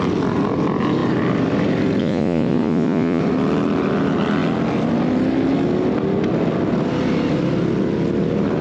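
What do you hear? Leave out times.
Motorcycle engine running under way, its pitch climbing again and again as it accelerates, over a dense steady rumble.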